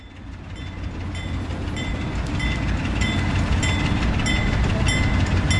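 Diesel-hauled freight train rolling along the track: a deep rumble with a regular sharp metallic clack and short ring from the wheels, a little under twice a second, fading in and growing louder.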